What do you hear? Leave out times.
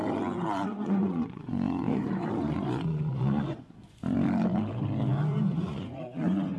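Lions roaring: deep, drawn-out moaning calls that overlap.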